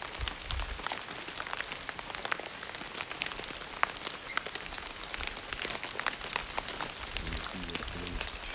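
Rain falling on forest leaves: a dense, steady patter of many small drops.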